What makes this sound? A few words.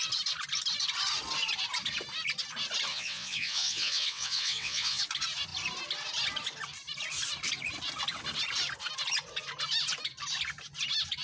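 finch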